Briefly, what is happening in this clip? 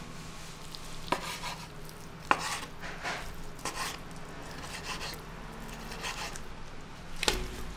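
Knife chopping food on a cutting board.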